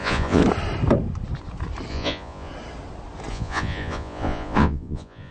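Clicks and knocks as a Ford Fiesta's rear passenger door is opened by its handle and swung open, with a sharp clack about four and a half seconds in.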